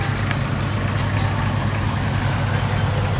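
Iseki 5470 tractor's diesel engine idling with a steady low hum.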